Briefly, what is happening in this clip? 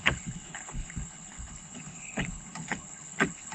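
River water lapping and slapping against the hull of a small wooden boat.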